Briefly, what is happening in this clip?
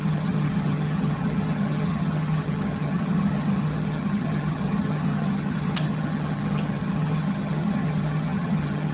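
Steady machine hum at an even level.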